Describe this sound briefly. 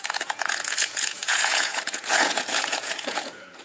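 Foil trading-card pack wrapper torn open and crinkled in the hands.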